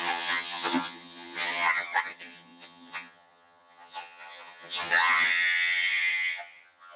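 A bucket of ice water splashing over a person, with shrieks. A few seconds later a second person is doused and lets out one long, loud scream of about a second and a half.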